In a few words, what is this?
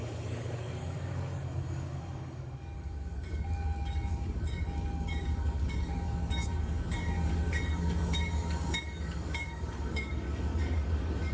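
freight train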